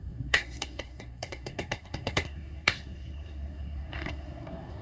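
Small metal parts of a cut-open fuel pressure regulator clicking and tapping as they are handled and set down on concrete: a quick run of about a dozen sharp clicks, the loudest at the start and near the end of the run, then one more click.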